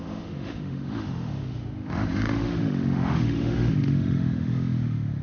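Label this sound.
dirt bike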